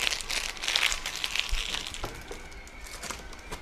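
Crinkly rustling of dry rice paper sheets being handled, loudest in the first second or two, with a few light clicks and knocks.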